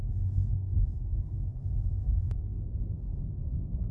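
Steady low road and tyre rumble inside a Tesla's cabin while driving, with no engine note.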